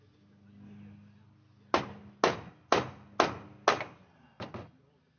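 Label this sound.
hammer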